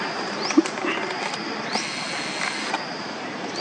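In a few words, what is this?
ambience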